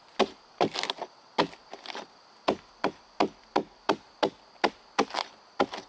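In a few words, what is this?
wood chopping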